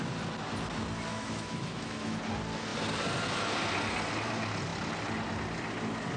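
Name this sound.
car engine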